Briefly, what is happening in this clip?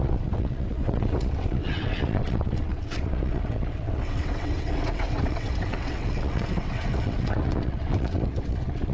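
Wind buffeting a small camera's microphone on a mountain bike ridden over rough, sandy forest trail, with steady rattles and knocks from the bike. A higher hiss comes and goes a few times.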